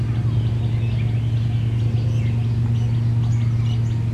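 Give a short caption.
Birds chirping over a steady low hum.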